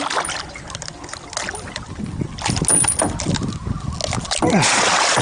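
Metal dehooking tool rattling and clicking as a red snapper thrashes and splashes on it while being shaken off the hook over the boat's side, with a longer rush of noise near the end.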